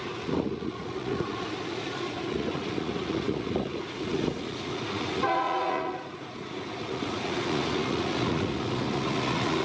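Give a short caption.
Diesel-electric locomotives hauling a loaded iron ore train up a steep grade, engines working hard under load.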